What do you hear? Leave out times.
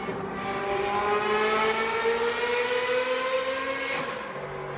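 Ferrari 430 Scuderia's V8 with headers and a loud aftermarket exhaust, accelerating hard.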